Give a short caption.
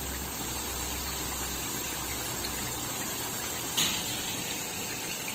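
Steady sizzling of brick-pastry briouates deep-frying in hot oil.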